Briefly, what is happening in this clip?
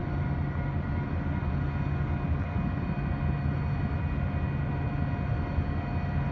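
Freight train of tank cars rolling slowly through a grade crossing.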